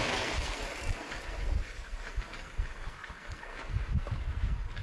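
A dog's splash into a lake dying away as the spray falls back, then fainter splashing and lapping as it swims out. Wind rumbles on the microphone now and then.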